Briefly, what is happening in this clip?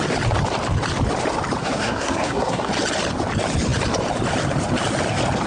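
Wind noise buffeting the microphone, with the rustle of nylon stuff sacks being handled and packed.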